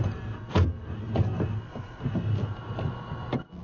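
VHS video cassette recorder's tape mechanism whirring, with a series of sharp mechanical clicks as the tape is loaded and starts to play. It cuts off suddenly near the end, leaving a steady low hum.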